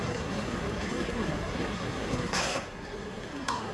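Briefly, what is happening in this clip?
Steady rushing noise of a restaurant kitchen.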